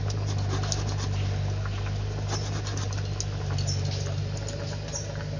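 Aubergine being sliced into rounds against a boti, a fixed curved blade: a run of small, irregular crisp cuts and clicks over a steady low hum.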